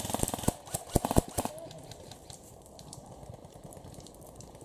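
Airsoft rifle firing a rapid string of sharp, snapping shots that stops about one and a half seconds in, followed by faint scattered shots.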